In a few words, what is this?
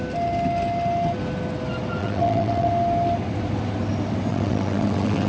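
passing train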